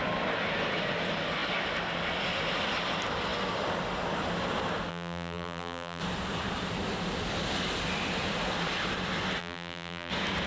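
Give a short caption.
Airbus A350's two Rolls-Royce Trent XWB turbofans: a steady jet rumble and whine as the airliner passes low on final approach and lands.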